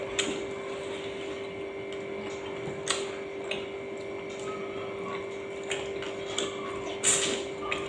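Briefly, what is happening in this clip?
Two people eating rice by hand: scattered wet mouth clicks and smacks of chewing, fingers working the rice, and a few sharper knocks of bowls or spoons.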